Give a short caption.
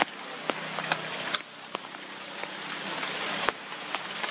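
Rain falling steadily on a lake and the ground around it: an even hiss broken by scattered sharp taps of drops landing close by.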